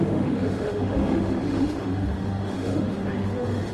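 Indistinct, fairly quiet speech in a small room over a steady low hum.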